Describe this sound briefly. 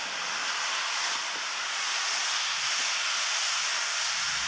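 Airbus A340-600's four Rolls-Royce Trent 500 turbofans running at low power as the airliner rolls along the runway, a steady jet hiss and whine.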